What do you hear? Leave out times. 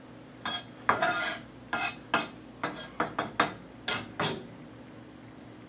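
Chef's knife chopping roasted red peppers on a plastic cutting board.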